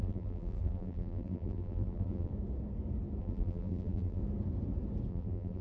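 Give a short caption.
Cabin noise of an Airbus A320-family jet airliner on its takeoff roll.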